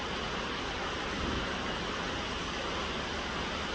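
Steady rushing roar of a fast, muddy mountain river in flood.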